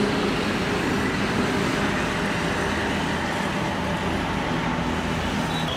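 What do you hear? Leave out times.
Road traffic on a multi-lane highway: a steady hum of passing cars and motorbikes with low engine drone.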